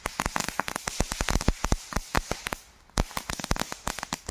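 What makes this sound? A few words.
crackling fountain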